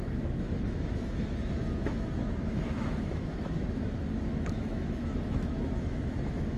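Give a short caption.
Boat motor running steadily with a low hum, under a wash of wind and water noise.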